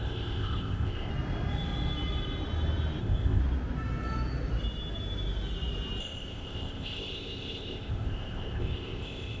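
Delhi Metro train running: a steady low rumble with high, drawn-out wheel squeals that come and go.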